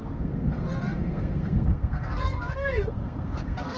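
Geese honking: several short calls that rise and fall in pitch, the strongest around two and a half to three seconds in.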